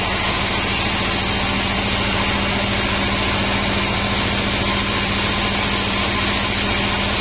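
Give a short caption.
Vertical band sawmill running steadily, its blade ripping lengthwise through a large wadang log over the constant hum of the mill's drive.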